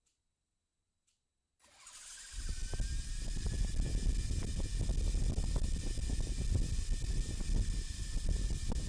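Electric rotor motors of a home-built MJX F39-based RC helicopter spinning up about one and a half seconds in, with a whine that rises and settles into a steady high tone. A loud low rushing sound from the spinning rotors runs steadily under the whine once it is up to speed.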